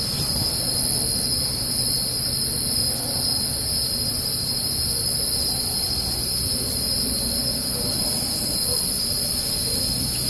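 Crickets chirring steadily in high, unbroken bands, with a faint low rumble underneath.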